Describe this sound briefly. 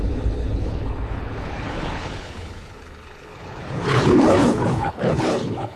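The MGM logo's lion roaring.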